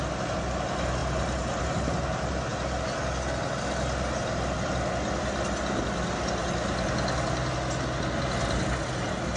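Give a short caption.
Heavy diesel engines of Komatsu D85A-18 crawler bulldozers running steadily under load as they push earth with their blades.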